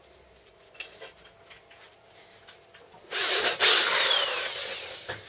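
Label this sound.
electric drill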